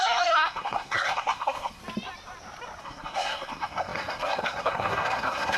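A flock of desi chickens clucking and calling, with a rooster crowing at the start and scattered squawks from the hens and roosters afterwards.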